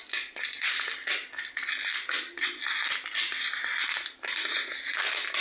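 Packaging of cosmetic patches being crinkled and torn open: an irregular string of crackles and rustles.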